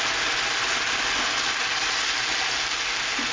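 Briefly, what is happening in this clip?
Cubes of skirt steak searing in hot oil in a frying pan: a steady sizzle as the beef browns. A slotted spatula turns the meat.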